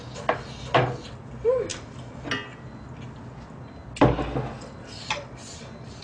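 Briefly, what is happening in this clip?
Chopsticks and a spoon clinking against a bowl while eating.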